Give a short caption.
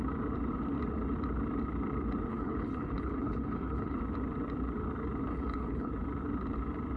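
Steady rumble and rush of riding noise, wind on the camera microphone and mountain-bike tyres rolling on a path.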